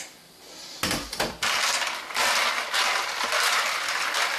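A stainless-steel colander set down in a steel sink with a knock about a second in, then a hand stirring blanched peas through ice water in a glass bowl: a busy swishing, sloshing sound with many small clicks of ice and peas.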